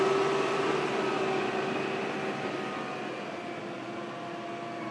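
Turbine aircraft engine running down: a loud rushing noise with a whine that slowly falls in pitch as it gradually fades.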